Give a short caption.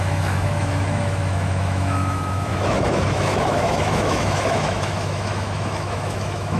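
Diesel engine of a demolition excavator running steadily.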